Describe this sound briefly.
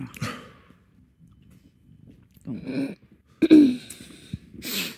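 A man crying quietly: about five sharp sniffs and heavy breaths, with short low sounds of voice between them.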